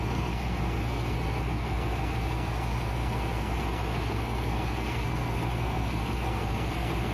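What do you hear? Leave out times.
Steady engine drone of a sand-dredging pump running continuously, with the hiss and splash of water jetting from a hose and churning slurry underneath.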